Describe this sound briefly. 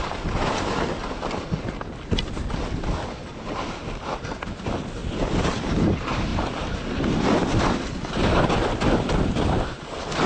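Wind buffeting an action camera's microphone as a skier runs downhill, with the skis hissing and scraping over the snow in swells that rise and ease through the turns.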